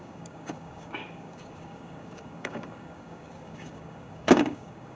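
Hands working at a car's under-hood fuse and relay box: a few small plastic clicks, then one loud, sharp clack about four and a half seconds in.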